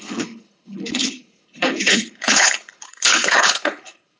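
Someone rummaging in a low kitchen cupboard: items rattle and clatter in about five short bursts, with a few sharp knocks.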